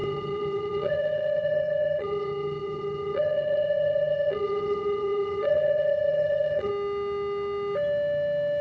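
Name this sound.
crossing alarm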